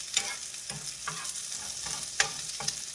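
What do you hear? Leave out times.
Sliced carrots, onions and garlic sizzling in hot oil in a frying pan while being stirred, the utensil knocking and scraping against the pan every so often.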